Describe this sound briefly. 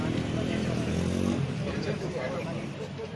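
Motor vehicle engines running and passing on a street, with people talking in the background.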